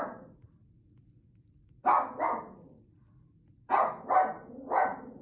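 A dog barking in three short volleys of two or three barks each, about two seconds apart.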